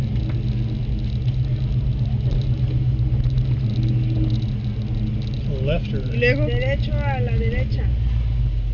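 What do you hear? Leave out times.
Car driving slowly through town streets, heard inside the cabin: a steady low engine and road rumble, with faint voices over it.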